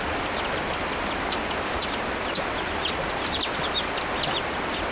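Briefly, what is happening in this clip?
Ducklings peeping.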